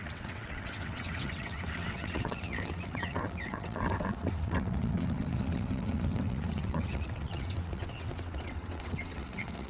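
Outdoor ambience: birds chirping here and there over a low rumble, with a few short knocks.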